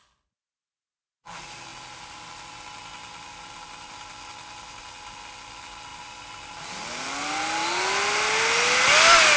Futuristic Drill Machine
Slightly designed sound recorded using a drill. Perfect for robot sounds, machines, sci-fi and servo motors.
robotic, whir